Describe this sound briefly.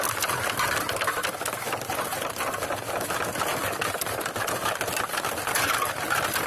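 Empty aluminium soda cans and crinkly plastic bottles clattering and rattling against each other and a plastic kiddie pool as puppies paw, nose and chew through them, a continuous dense jumble of small clicks and crackles.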